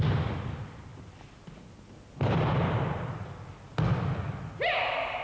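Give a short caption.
Aikido partners thrown onto gym mats in breakfalls.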